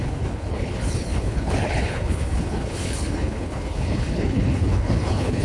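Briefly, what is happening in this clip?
Double-stack intermodal freight train's container well cars rolling past close by: a steady heavy rumble with wheel clatter and brief wheel squeals now and then.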